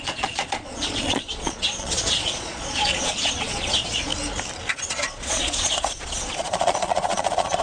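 Four quick hammer blows on a nail driven through a thin wooden board into a bamboo tube, followed by handling noise. About two thirds of the way in, a steady rasping begins: a hand saw cutting.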